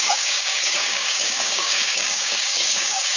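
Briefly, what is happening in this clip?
Cut potato, taro stems and green papaya sizzling in hot oil in a wok as a spatula stirs them: a steady frying hiss.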